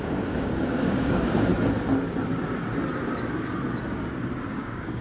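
City traffic noise: a vehicle passing close by, a low rumble that swells a second or two in and then eases off.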